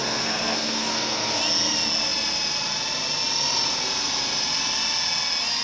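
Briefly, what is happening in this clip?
Flying Gadgets T43 coaxial remote-control helicopter in flight: a steady high-pitched whine of its small electric motors and geared co-axial rotors, the pitch wavering up and down as the throttle changes.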